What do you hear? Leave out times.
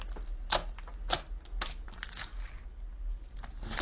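Clear slime full of beads being squeezed, stretched and pressed by hand, giving irregular crackles, pops and squelches that come in louder clusters now and then.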